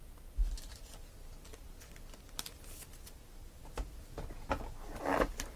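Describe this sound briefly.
A foil trading-card pack and its cardboard box handled and torn open by hand.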